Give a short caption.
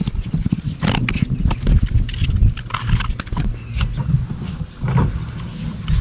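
Irregular clunks, knocks and clicks of tools and metal parts being handled during hand work on a boat's steering gear.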